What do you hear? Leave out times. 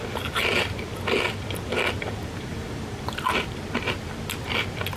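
Fried wonton chips loaded with creamy crab rangoon dip being bitten and chewed.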